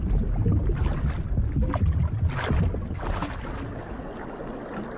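Water ambience: soft irregular swishing and sloshing over a low rumble, fading somewhat toward the end.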